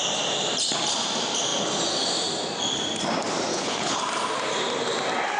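Padel ball struck by paddles and bouncing on an indoor court during a rally: a few sharp hits, the clearest about half a second in and again a few seconds later, over a constant loud din.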